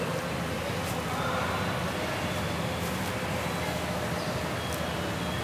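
Steady background noise of road traffic and a busy market, a constant rumble with a low hum.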